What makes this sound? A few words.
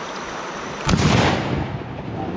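shotgun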